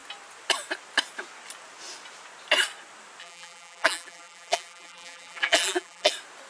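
A woman coughing: a string of short coughs in clusters over several seconds, the loudest about two and a half and five and a half seconds in.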